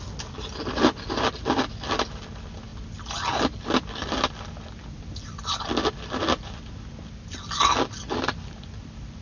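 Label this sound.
ice eating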